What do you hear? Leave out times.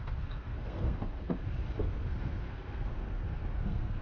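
Jeep Gladiator driving slowly along a dirt track: a steady low rumble of engine and tyres, with wind buffeting the microphone.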